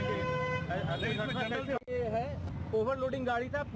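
A vehicle horn honks once near the beginning, a single steady tone lasting under a second, over the low rumble of street traffic.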